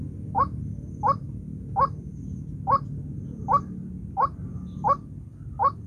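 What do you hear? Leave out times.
White-breasted waterhen calling.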